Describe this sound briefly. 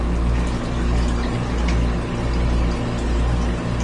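Water circulating in a frog tank.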